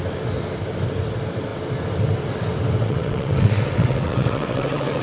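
1992 Nissan March's 16-valve twin-cam four-cylinder engine idling steadily and quietly, heard from the open engine bay, with a little wind on the microphone.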